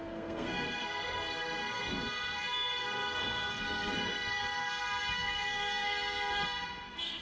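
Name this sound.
car horn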